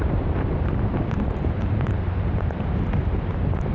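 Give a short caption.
Strong blizzard wind buffeting the microphone: a steady low rumble with scattered small clicks.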